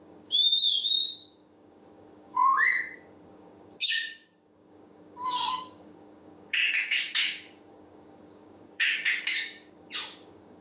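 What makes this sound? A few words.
parrot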